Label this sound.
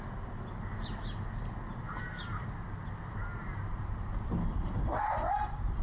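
car engine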